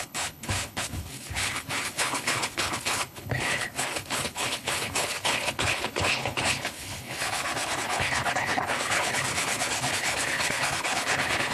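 Soapy sponge scrubbing a wet paper banknote against a sink basin: quick back-and-forth rubbing strokes that merge into a steady, continuous rub about halfway through.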